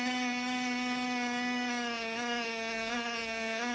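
Small electric air compressor running with a steady buzzing whine, driving air into the pneumatic cylinders of model submarine periscopes. Its pitch dips slightly a few times as the load changes.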